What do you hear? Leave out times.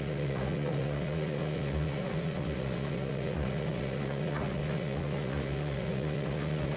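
Candy EcoMix front-loading washing machine's drum motor humming steadily as the drum tumbles sudsy wash, with scattered splashes and soft knocks of the wet laundry falling inside.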